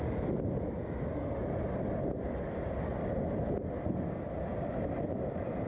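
Ground fountain firework spraying a column of sparks with a loud, steady rushing hiss.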